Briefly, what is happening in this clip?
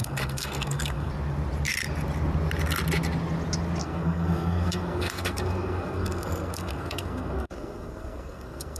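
Eggs being cracked on the rim of an enamel bowl: scattered sharp taps and clicks of shell.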